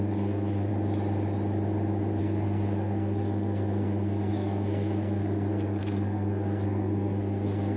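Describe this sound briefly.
Spoon clinking and scraping against a small bowl and a frying pan as an egg mixture is spooned into the pan.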